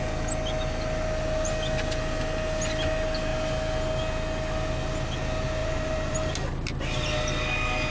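Electric windscreen sun blind in an Iveco Stralis truck cab: its motor whines steadily as the blind lowers. The motor stops with a couple of clicks about six and a half seconds in, then starts again at a slightly lower pitch as the blind reverses.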